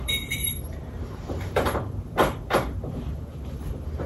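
A metal spoon clinking and scraping in a bowl of oatmeal as a spoonful is scooped: a short high ringing clink about a third of a second in, then a few soft scrapes.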